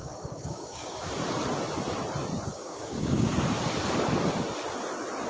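Small lake waves breaking and washing around a camera held at the water's surface, with wind buffeting the microphone. The wash swells twice, the louder surge about two and a half seconds in.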